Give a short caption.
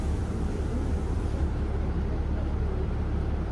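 Interior of a NefAZ 5299 city bus standing at a stop: the engine idles as a steady low hum.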